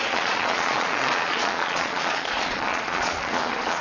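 Audience applauding, a dense, even clapping that holds steady throughout.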